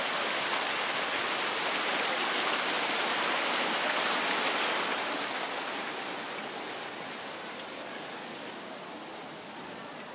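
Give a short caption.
Water from a plaza fountain's small jets splashing into its stone basin, a steady rushing splash.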